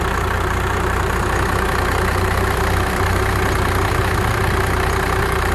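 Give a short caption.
Dodge Ram's 5.9-litre Cummins straight-six diesel idling steadily, heard close up under the open hood.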